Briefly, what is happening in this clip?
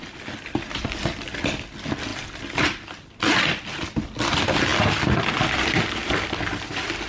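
Tissue paper crinkling and rustling while a cardboard shoebox is handled and opened.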